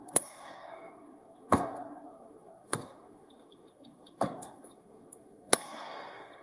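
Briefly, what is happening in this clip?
Spot-welding dent puller working on a dented sheet-steel oiler can.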